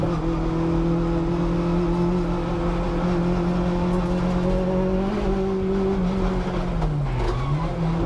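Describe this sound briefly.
The tuned Suzuki G13B 1.3-litre four-cylinder of a Suzuki Swift GTi race car, with individual throttle bodies and a 4-1 exhaust manifold, heard from inside the cabin while driving at fairly steady revs.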